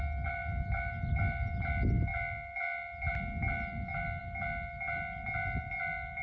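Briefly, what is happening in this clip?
Railway level-crossing warning bell ringing continuously in an even, rapid rhythm, the alarm that a train is approaching the station.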